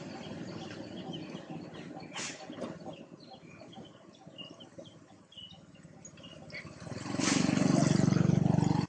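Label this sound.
outdoor ambience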